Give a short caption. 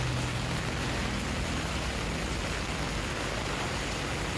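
Heavy rain falling steadily on a paved driveway and garden leaves, an even dense hiss.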